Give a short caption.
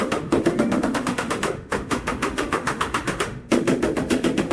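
Rubber mallet tapping a large ceramic wall tile to bed it into the mortar: a few separate knocks.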